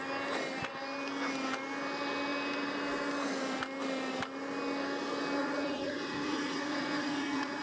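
Cordless handheld vacuum cleaner (Mach model) running steadily, its motor giving a constant hum over airflow noise. A few brief knocks come as the unit is handled.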